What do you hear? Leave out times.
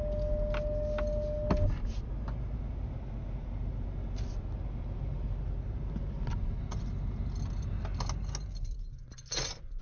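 Truck driving along a rough dirt trail: a steady low engine and road rumble with some jingling.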